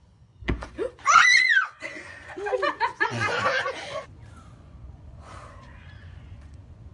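A young child gives a loud, high squeal about half a second in, then laughs for about two seconds.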